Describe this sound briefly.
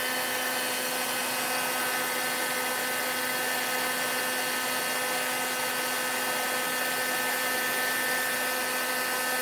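Handheld craft heat gun running steadily, its fan blowing hot air with a steady whine over a rush of air, drying wet watercolor paint on paper.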